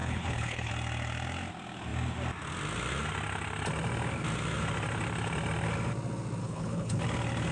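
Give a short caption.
Engine idling sound.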